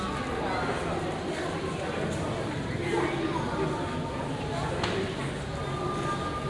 Church at Kotor, Czarnogóra - (220) BI Tourists inside church
Binaural recording of tourist visiting church.
Sony PCM-D100, Soundman OKM